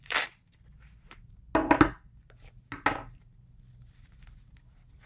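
Strong hook-and-loop (Velcro) closure on a nylon multitool sheath being pulled apart, three short ripping rasps over about three seconds, the middle one the loudest.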